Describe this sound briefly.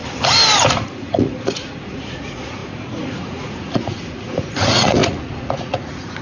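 DongCheng cordless drill-driver driving screws into a metal drawer lock plate in several short bursts, its motor whine rising and falling in pitch as each screw runs in. Small clicks and knocks come between the bursts.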